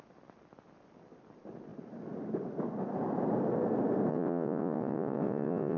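Steam locomotive running noise, a rough rushing rumble that fades in about one and a half seconds in and swells to full loudness as the engine draws near.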